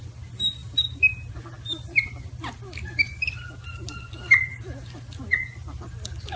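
Monkeys' short, high-pitched chirps and squeaks, about ten scattered through, some sliding in pitch, with one longer steady peep around the middle.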